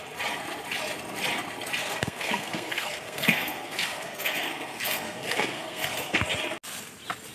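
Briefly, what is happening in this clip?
Milk squirting into a steel bowl as a water buffalo is milked by hand: a short hissing splash with each pull on the teats, repeating in a rough, steady rhythm.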